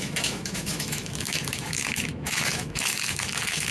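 Crinkling and rustling from handling, in irregular crackly bursts that grow louder about two seconds in.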